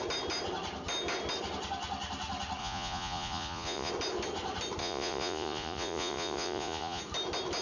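C41 pneumatic forging hammer running and striking a red-hot steel bar between its dies in a steady, rapid run of blows, several a second, over the hum of the machine.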